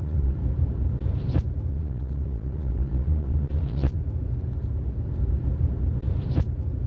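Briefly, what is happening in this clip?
Car driving along a road, heard from inside the car: a steady low rumble of engine, tyres and wind.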